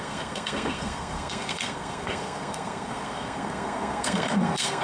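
Light clicks and taps of plastic and metal as a professional camcorder is handled and a shotgun microphone is fitted into its handle mount, with a quick run of clicks near the end ending in one sharper snap.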